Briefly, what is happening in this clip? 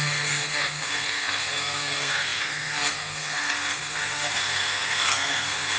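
Handheld rotary tool running steadily with a small wire brush wheel, scrubbing old paint off a small diecast toy figure: a steady motor hum and high whine with a scratchy hiss from the bristles on the metal.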